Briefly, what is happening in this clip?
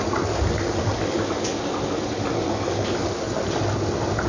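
Thick coconut-milk curry simmering in a pan, a faint, steady bubbling with small scattered pops.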